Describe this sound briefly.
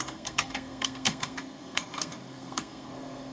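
Typing on a computer keyboard.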